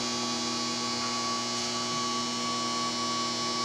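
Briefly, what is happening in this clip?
Steady electrical hum made of several fixed tones, a low one and a thin higher whine, over a high hiss.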